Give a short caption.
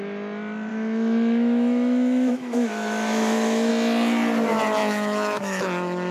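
Rally car engines at full throttle. One car accelerates hard through the gears, its pitch climbing and dropping back at each upshift.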